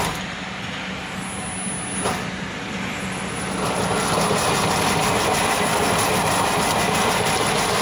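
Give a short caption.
Wire harness braiding machine running.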